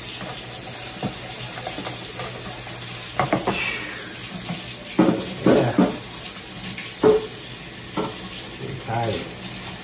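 Kitchen faucet running steadily into the sink during dishwashing. Several short knocks and clatters of dishes being handled come through it, the loudest a cluster about four and a half to five and a half seconds in.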